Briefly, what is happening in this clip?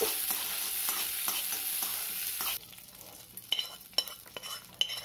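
Cashews, almonds and raisins sizzling in hot ghee in a steel kadhai, with a spoon stirring and scraping them.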